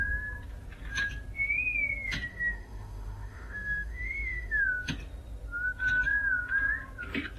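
A person whistling a soft, wandering tune, one note gliding up and down at a time, with a few sharp clicks in between.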